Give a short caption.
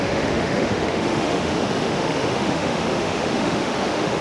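Ocean surf breaking and washing up a sandy beach.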